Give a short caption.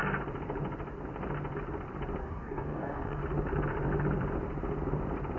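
Deep, steady rumble of ground shaking during an earthquake.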